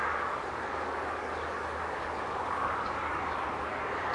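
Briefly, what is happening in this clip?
Outdoor background: a few faint bird chirps over quiet.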